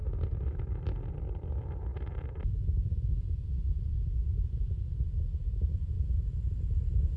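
Deep, steady rumble of Space Shuttle Columbia's solid rocket boosters and main engines during ascent, with the main engines throttled down through the region of maximum aerodynamic pressure. About two and a half seconds in, the higher crackle drops away and only the low rumble remains.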